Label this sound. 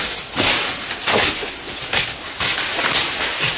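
machete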